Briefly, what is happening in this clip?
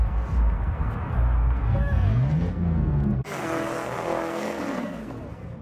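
Car engine revving hard during a burnout, its pitch rising and falling.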